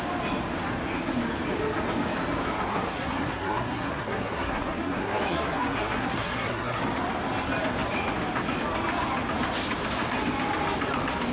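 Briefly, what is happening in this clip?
Hitachi escalator running upward: a steady mechanical rumble from the moving steps and drive.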